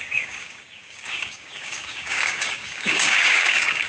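Leaves and branches of a mango tree rustling as a climber moves down through it, building up and loudest near the end, with a few faint bird chirps at the start.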